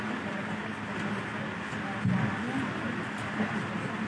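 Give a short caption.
Indistinct background voices and murmur over a steady low hum.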